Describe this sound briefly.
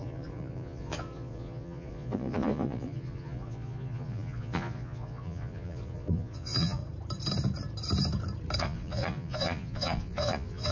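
A knife blade striking and scraping sugarcane stalks.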